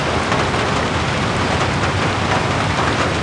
Soundscapes > Nature
Ambient recording of rain and thunder out of an open window in the town. At the beginning you can hear church bells. Due the recording you can hear birds. Zoom F3 Rode NTG 5